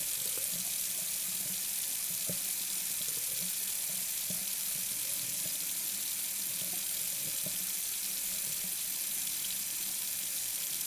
Sound effects > Objects / House appliances
WATRPlmb-Tascam DR05, CU Sink, Turn On, Run, Off Nicholas Judy TDC
A sink turning on, running and turning off.
sink, turn-off, turn-on, run, Phone-recording